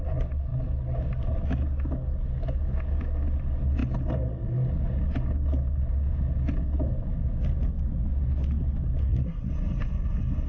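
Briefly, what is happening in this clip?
Steady, loud rumble of wind and vibration on a GoPro carried on a moving mountain bike, with scattered clicks and rattles from the bike over rough ground.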